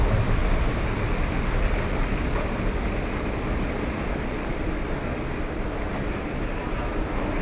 Wende Station, Taipei City - Walking into the MRT station
Walking into the MRT station, Aircraft flying through, traffic sound
Taipei City, Taiwan, 4 May 2014